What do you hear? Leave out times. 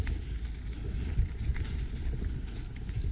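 Mountain bike rolling along a leaf-covered dirt trail: a steady rumble of tyres over leaves and dirt, with wind on the bike-mounted camera's microphone. Sharp knocks and rattles from bumps in the trail.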